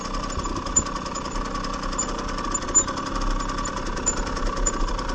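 Two-stroke dirt bike engine running steadily at low revs as the bike rolls down a steep dirt slope.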